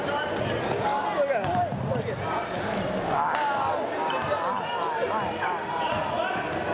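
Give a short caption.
A basketball being dribbled on a hardwood gym floor, scattered bounces heard under steady, overlapping chatter and shouts from the spectators in an echoing gym.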